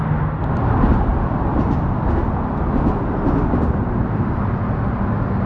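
Steady traffic noise from vehicles crossing the highway bridge overhead: a continuous rumble of tyres with a faint low hum.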